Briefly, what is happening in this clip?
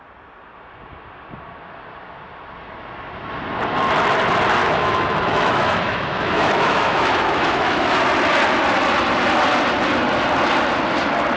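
Boeing 747-8F freighter's four GEnx turbofan engines at takeoff power as it climbs out past the listener.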